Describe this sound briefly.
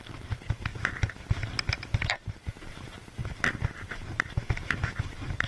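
Footsteps crunching in fresh snow, an irregular crackle with low thuds, broken by a few sharp clicks.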